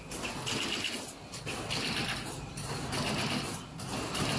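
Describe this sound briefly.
Automatic corrugated-carton stitching machine running.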